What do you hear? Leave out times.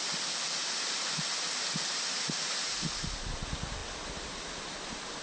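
Waterfall pouring into a rock pool.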